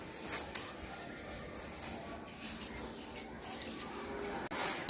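Birds chirping faintly as the fuse burns. Then, near the end, the Ananda Mighty Bomb firecracker explodes with a sudden, very loud bang.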